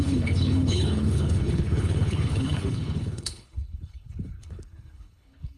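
A motor vehicle engine running close by with a steady low rumble. It cuts off abruptly about three and a half seconds in, leaving a much quieter outdoor background with a few soft low thumps.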